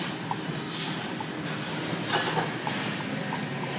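A lifter's forceful breaths while straining through a heavy barbell back squat: a few short, hissy bursts, the strongest about two seconds in, over steady gym room noise.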